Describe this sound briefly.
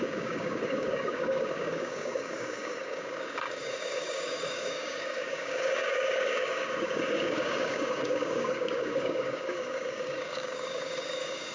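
Underwater sound heard through a camera housing.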